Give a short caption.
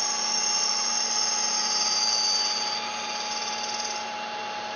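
Aluminium hard-drive platter ringing with several high, steady tones as a lathe tool takes a facing cut across it on a PM1440BV metal lathe.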